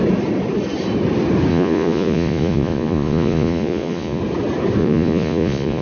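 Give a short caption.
Freight train of tank cars passing close by at speed: a steady, loud rumble of steel wheels on the rails, with clacks as the wheels cross the rail joints.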